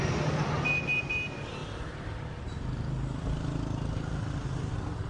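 Busy city street traffic: motor scooters and cars running steadily, with three short high beeps about a second in.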